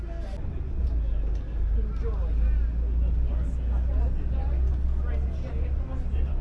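Deep engine and drivetrain rumble inside a city bus, growing louder about half a second in as the bus gets moving, with passengers talking over it.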